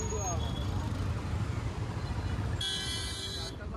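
A vehicle horn honks once, a steady blast of nearly a second, about three seconds in, over a heavy rumble of traffic and voices.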